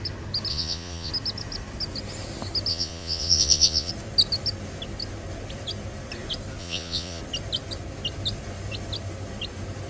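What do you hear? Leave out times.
Domestic chicken chick peeping.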